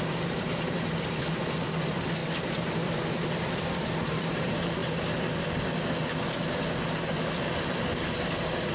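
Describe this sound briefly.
Kubota DC-105X rice combine harvester running steadily under load as it cuts and threshes rice.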